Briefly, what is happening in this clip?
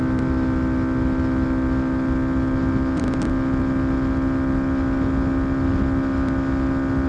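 2022 Honda Grom's 125 cc air-cooled single-cylinder engine with a Yoshimura RS9T full exhaust, held flat out at a steady high pitch at its top speed of about 73 mph, with wind rush on the microphone.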